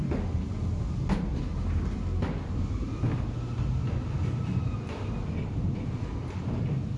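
Dark-ride car running along its track, a steady low rumble with several sharp clunks spaced a second or so apart.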